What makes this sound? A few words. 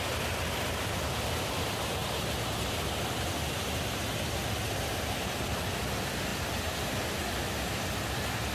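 rushing water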